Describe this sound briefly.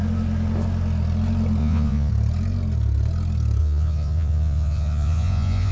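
Toyota pickup's engine running at low revs as the truck climbs a steep trail in four-wheel drive.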